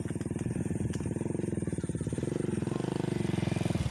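A small engine running steadily close by, with a rapid, even putter.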